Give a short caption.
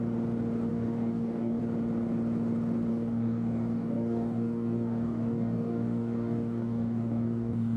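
Britten-Norman Islander's twin piston engines and propellers droning steadily in flight, heard inside the small cabin.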